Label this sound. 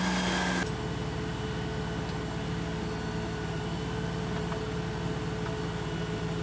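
tractor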